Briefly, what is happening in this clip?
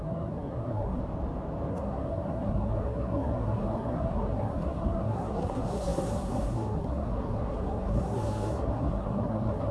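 Steady wind and tyre noise inside the cabin of a Mercedes EQC 400 electric car at motorway speed, about 67 mph.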